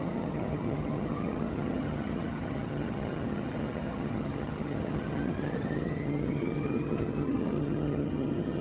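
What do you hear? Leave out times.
Airbus A321's CFM56-5B jet engines spooling up to takeoff thrust, heard from inside the cabin.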